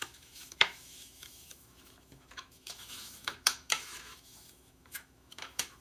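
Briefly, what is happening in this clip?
Scored cardstock being folded and creased by hand along its score lines, with sharp crisp snaps at irregular intervals between soft paper rustling.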